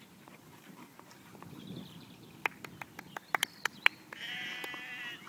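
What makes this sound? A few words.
animal call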